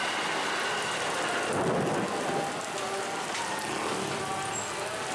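Heavy rain pouring steadily, with a rumble of thunder swelling about one and a half seconds in.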